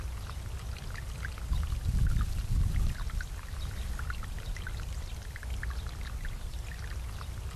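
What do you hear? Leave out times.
Water welling up from a garden bubbler fountain and falling back, a steady patter of small splashes and drips.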